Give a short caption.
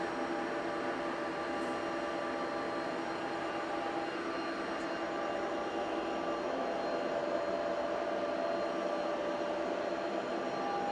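CNC vertical milling machine running, its spindle turning an end mill through a metal block: a steady machining drone with several held tones that shift a few times as the cut goes on.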